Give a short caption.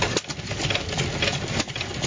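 Several small vintage stationary engines running in turn, each with a fast, even mechanical clatter.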